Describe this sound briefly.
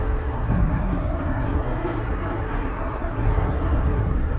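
Wind rumbling on the microphone of a bicycle coasting fast downhill, with a steady hum over it.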